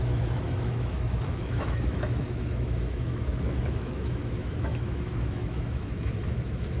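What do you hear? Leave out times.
Steady low machine hum with faint, scattered clicks over it.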